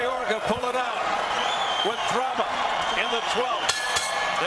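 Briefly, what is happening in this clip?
Boxing arena crowd shouting and cheering, many voices at once, with scattered knocks.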